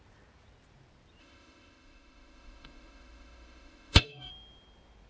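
A single shot from a .22 Sandwell Field Sports Imp spring-piston air rifle about three and a half seconds in: one sharp crack followed by a brief ringing.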